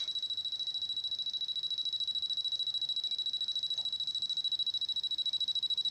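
A steady high-pitched whine that pulses quickly and evenly all through, with the tail of a spoken word at the very start.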